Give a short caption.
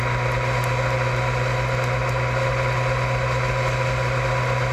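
Honda ST1100 Pan European's V4 engine running on the move, with road noise. It holds a steady cruising note.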